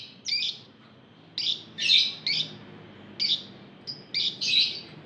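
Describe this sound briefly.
A flock of caged lovebirds chattering.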